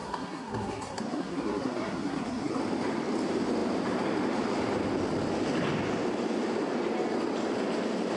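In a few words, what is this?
floor scrubber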